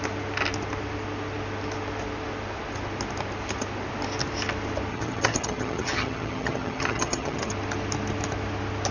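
Typing on a computer keyboard: irregular runs of soft keystrokes, busiest in the second half, over a steady low electrical hum.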